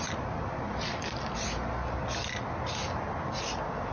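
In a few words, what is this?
sandpaper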